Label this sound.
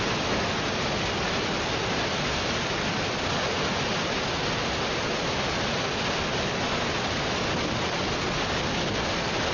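flood water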